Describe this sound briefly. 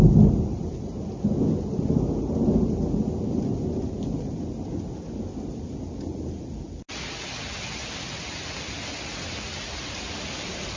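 Thunder during sleet.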